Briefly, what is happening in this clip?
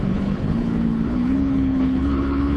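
Kawasaki Eliminator 450's parallel-twin engine with a 180-degree crank, running under way at road speed with wind rush. Its note holds steady.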